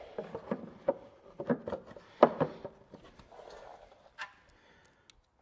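Knocks and clunks of parts being handled and set in place at a Jeep's rear bumper, with a few footsteps: the tire carrier is put down and the bumper's corner cover piece is fitted back on. About seven irregular knocks, the loudest around two seconds in, ending about four seconds in.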